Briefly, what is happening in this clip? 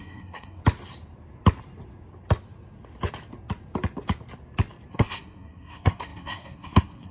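Basketball dribbled on hard ground.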